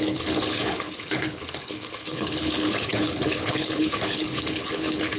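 A long-handled spoon stirring and scraping thick, nearly finished khoya around a metal pot over the flame, with a dense fine crackling from the cooking milk solids. It is milk cooked down almost to khoya in its last minutes of stirring.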